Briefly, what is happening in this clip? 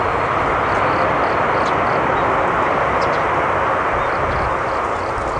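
Boeing 787-8 jet engines at high power in reverse thrust on the landing rollout.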